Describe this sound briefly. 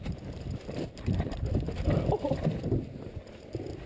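Footsteps running and scrambling through dry fallen leaves, with the rustle and brush of clothing and gear.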